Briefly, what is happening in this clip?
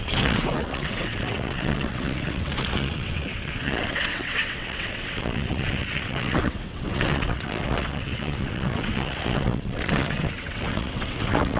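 Wind buffeting a helmet-mounted GoPro 7's microphone on a fast mountain bike descent, over the rumble of tyres rolling on loose hardpack dirt. The Giant Reign 27.5 mountain bike clatters over bumps and rocks in frequent short knocks.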